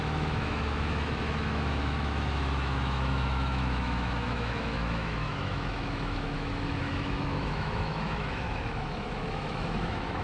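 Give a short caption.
Isuzu NPS 75-155 4x4 truck's four-cylinder turbo-diesel engine working steadily at low speed over rough off-road terrain, its note rising and falling with the throttle.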